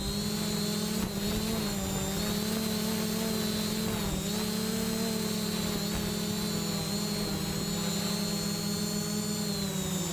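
3DRobotics Y6 drone's six electric motors and propellers buzzing steadily, heard close up from the GoPro mounted on the drone. The pitch rises and dips slightly now and then as the motors adjust.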